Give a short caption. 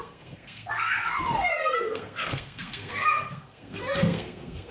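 Young children squealing and babbling while they play, with several high squeals that swoop up and down in pitch.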